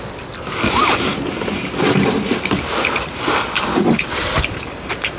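Close-up eating sounds: chewing, with a few light clicks of chopsticks and a small glass being handled.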